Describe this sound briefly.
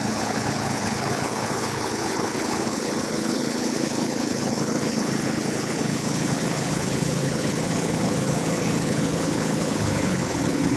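Toro Power Shift 1028 snowblower's 10 hp Tecumseh engine running steadily.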